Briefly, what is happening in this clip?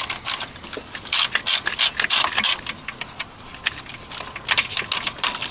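Hand ratchet clicking in quick runs.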